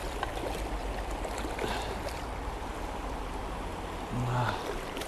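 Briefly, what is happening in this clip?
Stream water running steadily.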